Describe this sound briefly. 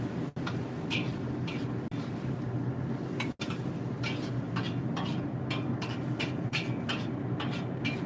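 Metal spatula scraping and knocking against a wok while stir-frying bean sprouts and chives.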